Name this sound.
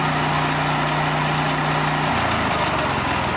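stump grinder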